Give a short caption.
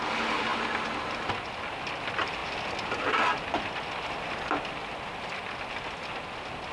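A metal utensil clicking and scraping against a nonstick frying pan as filling is spread over a crepe.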